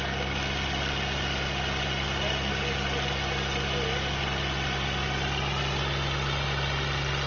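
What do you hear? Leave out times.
Diesel tractor engines running steadily.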